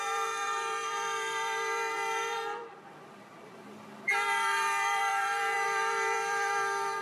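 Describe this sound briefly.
Truck horns sounding in a string of long blasts, several horns at different pitches overlapping.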